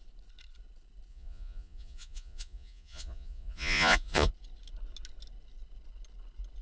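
Climbing hardware, carabiners and a rope device, clinking in scattered sharp metallic clicks as a climber handles the gear on the rope. About three and a half seconds in, a short scraping rush ends in a single loud knock, the loudest sound here.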